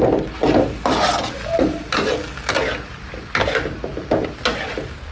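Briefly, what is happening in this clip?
Metal spatula scraping and turning pork ribs in a metal wok, with light sizzling underneath as the sauce cooks down.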